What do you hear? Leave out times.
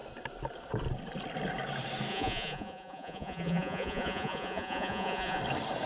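Muffled, continuous water noise picked up by a camera underwater, swelling and fading.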